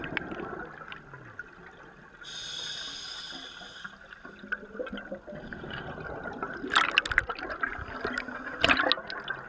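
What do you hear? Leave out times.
Scuba diver breathing through a regulator underwater: short high hisses of inhalation alternating with longer rushing, bubbling exhalations. A steady high tone runs underneath.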